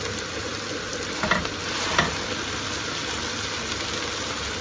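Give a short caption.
Olive oil sizzling steadily in a pot as chopped fresh spinach is piled onto carrot, onion and tomato paste frying in it, with a few light knocks along the way.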